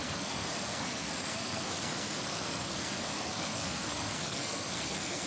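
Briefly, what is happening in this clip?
Rushing water of a rocky stream cascading over boulders, a loud, steady rush that does not change.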